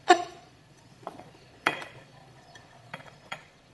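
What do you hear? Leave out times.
A handful of light, sharp clicks and clinks, each with a brief metallic ring: a plug's metal pins and wire ends tapping against and pushing into a power-strip socket.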